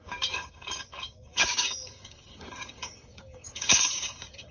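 Steel crank handle of a screw-type stabilizer jack clinking as it is turned by hand on its threaded rod. There are several sharp metallic clinks, the loudest about one and a half and four seconds in, with light ticks between them.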